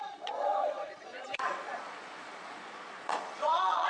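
Voices talking, then steady outdoor background, then a single sharp crack of a cricket bat hitting the ball near the end, quickly followed by players shouting.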